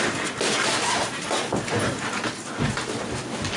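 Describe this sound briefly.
A person panting heavily while running.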